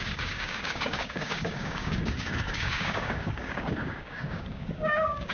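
Mountain bike descending a dirt singletrack onto gravel: wind buffeting the mounted camera, tyres rolling over dirt and stones, and the bike knocking and rattling over bumps. Near the end a brief high squeal rises above the riding noise.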